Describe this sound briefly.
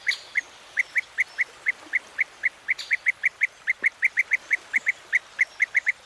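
European bee-eaters calling.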